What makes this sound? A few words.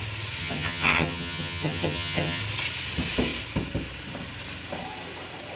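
frying masala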